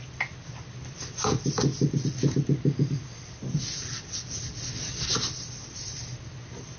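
Cloth rag wiping along a Ruger M77 rifle's steel barrel and action, a soft rubbing hiss as solvent is used to clean off release wax. About one and a half seconds in there is a sharp click, followed by a quick run of light taps.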